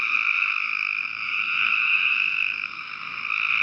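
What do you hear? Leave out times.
Full chorus of Cope's gray treefrogs.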